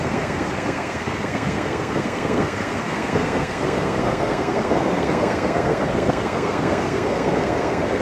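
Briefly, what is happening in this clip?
Steady wash of surf breaking on the beach, with wind rumbling on the microphone.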